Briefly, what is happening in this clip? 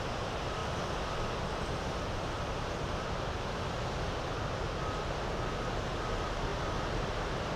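Small lake waves breaking along the shore: a steady wash of surf, with wind rumbling on the microphone.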